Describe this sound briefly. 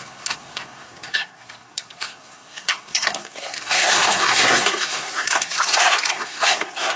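Recoil starter of a wood chipper's 5.5 hp OHV engine being pulled, the engine turning over without catching.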